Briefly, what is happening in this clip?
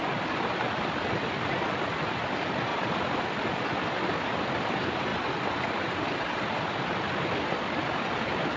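Shallow rocky river rushing steadily over stones and boulders.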